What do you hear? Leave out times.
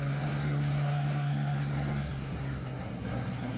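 A John Deere farm-stock pulling tractor's engine running under full load as it drags a weight-transfer sled.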